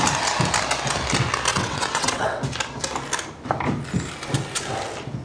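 Expanding foam gun dispensing foam into the gap around a door frame: a soft hiss with rapid, irregular clicks and crackles.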